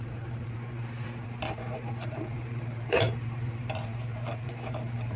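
Light metal clicks and one sharp clack about three seconds in, from hand work on the presser foot mechanism of an old Singer sewing machine.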